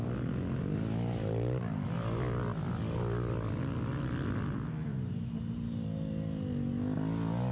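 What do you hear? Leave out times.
Youth race ATV engine heard from on board, running hard through a trail with its pitch rising and falling as the throttle opens and closes.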